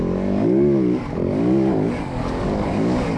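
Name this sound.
motorcycle engine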